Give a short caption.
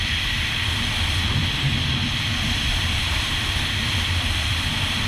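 2001 Yamaha GP1200R personal watercraft's two-stroke three-cylinder engine running steadily while under way.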